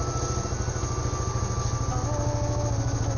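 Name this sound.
motorcycle engine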